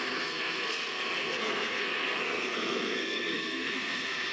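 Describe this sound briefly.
Jet turbine of a scale Hughes 500E radio-controlled model helicopter running with its rotor noise.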